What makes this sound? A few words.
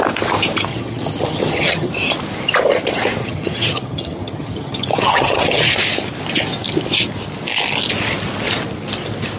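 kayak paddling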